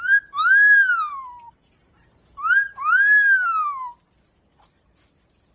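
Moluccan cockatoo whistling the same two-note phrase twice, about two and a half seconds apart. Each phrase is a short upward note followed by a longer note that rises and then slides down.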